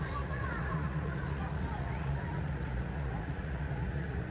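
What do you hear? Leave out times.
Scattered distant shouts and calls from youth football players on the pitch, echoing in a large air-supported dome, over a steady low hum.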